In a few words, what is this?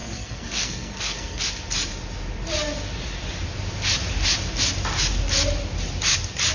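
scissors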